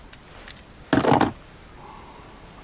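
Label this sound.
handling noise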